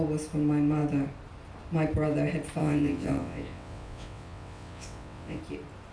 neoscenes: Norie at Glee Books
Glebe New South Wales, Australia